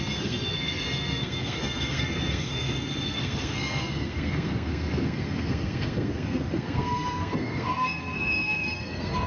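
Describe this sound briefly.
A Norfolk Southern work train of camp cars and maintenance-of-way equipment rolling slowly past, with a steady rumble of railcars. Its steel wheels squeal on the rails in several high tones that come and go.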